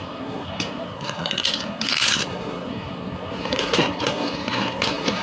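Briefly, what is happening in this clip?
Crisp Mang Juan chicharon snack being bitten and chewed: a series of sharp crunches and cracks.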